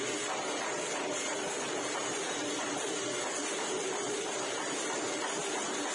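Thai klong yao long drums struck by hand, played together with cymbals and a gong: a loud, dense, unbroken din of drumming.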